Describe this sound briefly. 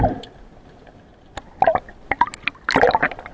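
Underwater sound picked up by an action camera in its waterproof housing: muffled gurgling and sloshing water with many irregular sharp clicks and knocks as the swimmer holding it moves.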